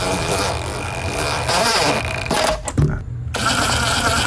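Cordless impact driver with a socket on an extension running a windshield bolt into a Jeep windshield frame, rattling as it drives. It stops briefly about three seconds in, then runs again.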